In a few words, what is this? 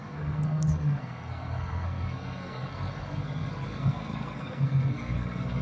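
truck engine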